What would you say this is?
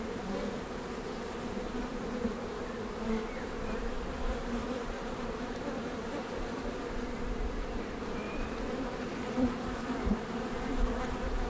Soundscapes > Nature
Very close to the beehive... Only got one stitch :-) "sum, sum, sum" Some birds in the background.